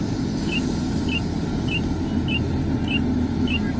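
Steady engine and road rumble heard inside a car's cabin as it drives slowly in traffic, with a faint high-pitched beep repeating evenly, a little under twice a second.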